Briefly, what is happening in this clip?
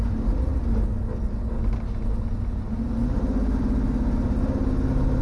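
1952 Ford F1 pickup's engine idling steadily.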